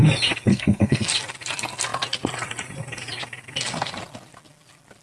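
Knocks and clatter of a plastic water pitcher and plastic cups being handled on a table, then water being poured from the pitcher into the plastic cups, faint, stopping a little over three and a half seconds in.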